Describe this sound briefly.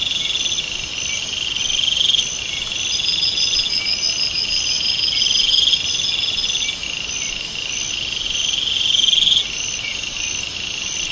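Night chorus of crickets and other insects.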